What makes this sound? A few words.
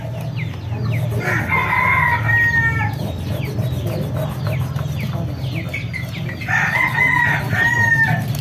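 rooster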